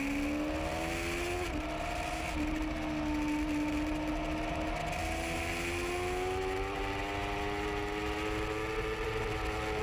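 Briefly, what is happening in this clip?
Yamaha R6 sport bike's inline-four engine at high revs on track, running loud and steady.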